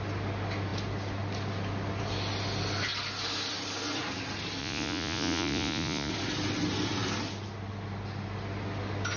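Water gushing from an opened wall tap, starting about two and a half seconds in and stopping shortly before the end, over a steady low hum.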